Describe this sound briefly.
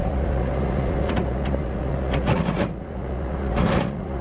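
Bobcat T770 compact track loader's Kubota five-cylinder diesel running steadily.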